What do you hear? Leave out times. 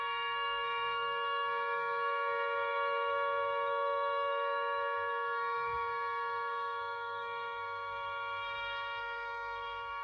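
3D-printed model of a Gents 1474 dual-tone tangent air-raid siren, its two rotors held at full speed to sound one long, unbroken two-note chord: the steady all-clear signal.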